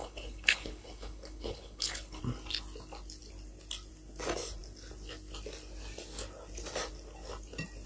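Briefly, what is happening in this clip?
Two people eating rice and mutton curry by hand: faint chewing and wet mouth sounds, fingers mixing rice on the plates, and scattered sharper crunches and clicks, over a faint steady hum.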